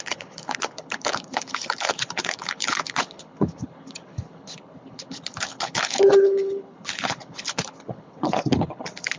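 Crinkly foil trading-card pack wrapper being handled and torn open, a dense run of sharp crackles and clicks.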